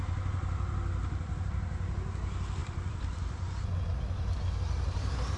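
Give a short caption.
Can-Am ATV's Rotax V-twin engine running steadily.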